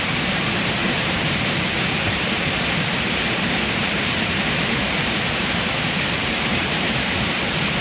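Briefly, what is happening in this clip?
Steady rush of flowing stream water, an even noise that holds constant throughout.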